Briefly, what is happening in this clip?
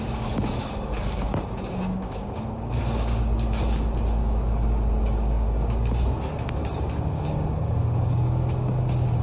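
Cabin sound of an MAN A95 double-decker bus under way.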